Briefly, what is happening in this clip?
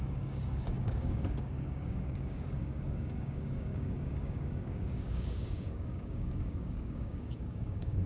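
Car engine and road noise heard from inside the cabin while driving.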